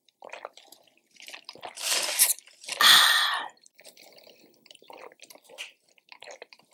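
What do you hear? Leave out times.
Drinking soda through a straw.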